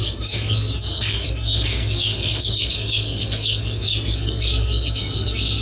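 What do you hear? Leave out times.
A group of baby chicks peeping continuously in high, falling peeps.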